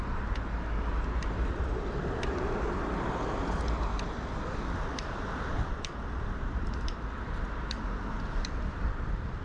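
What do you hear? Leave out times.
Road traffic noise heard from a bicycle moving along a city street: a steady low rumble with a noisy haze over it and frequent sharp ticks.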